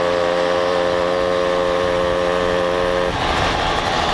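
Small two-stroke engine of a Mobylette moped running at a steady speed while ridden, heard from the rider's seat. About three seconds in, the steady note breaks up into a rougher, noisier sound.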